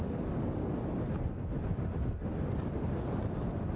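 Steady low rumble of jet airliners taxiing at idle, heard from a distance, mixed with wind buffeting the microphone.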